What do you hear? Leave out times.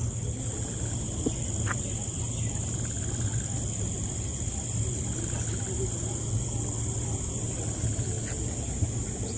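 Steady, high-pitched insect chorus.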